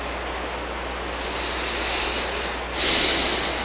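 A man breathing close to the microphone: a soft breath in, then a short, louder breath out about three seconds in, over a faint steady hum.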